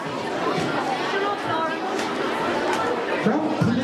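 Many voices chattering at once in a large hall, students at their tables talking among themselves, with no single voice standing out.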